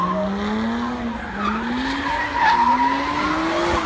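Jaguar F-Type convertible drifting: its engine note climbs in several rising surges as the driver holds the car in a slide, with the rear tyres squealing continuously.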